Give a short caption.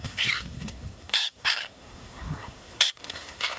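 Parakeet giving repeated harsh squawks in short clusters, with rustling underneath.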